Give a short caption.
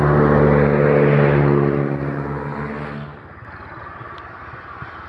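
Diesel truck engine labouring up a hill.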